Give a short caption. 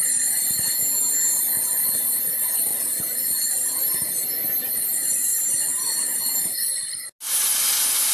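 Angle grinder's abrasive disc grinding a forged steel spade blade, a steady high whine over a hissing metal grind.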